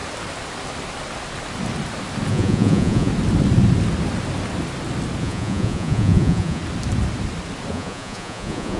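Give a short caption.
Distant thunder rumbling over a steady hiss of rain.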